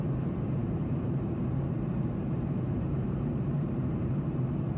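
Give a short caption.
Steady cabin noise in a Boeing 737-800 airliner, its CFM56-7B engines and airflow making a constant low, even rumble with no change in pitch or level.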